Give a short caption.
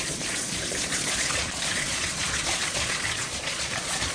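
Silicone-coated whisk beating a wet batter in a stainless steel bowl: rapid, continuous swishing and scraping against the metal, broken by a few brief pauses.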